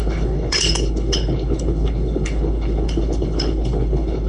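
A few light clicks and taps as a glass jar of garlic is handled and spooned from over a skillet of cream; the loudest comes about a second in. Under them runs a steady low hum.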